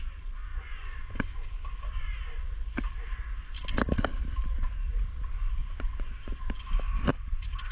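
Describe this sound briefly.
A steady low rumble of wind on the microphone, with scattered sharp clicks and knocks at irregular intervals.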